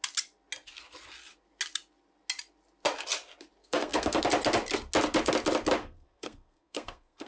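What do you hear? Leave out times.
Steel spatulas chopping and scraping ice cream mix on the frozen metal plate of a roll ice cream machine: irregular sharp taps of the blades on the plate.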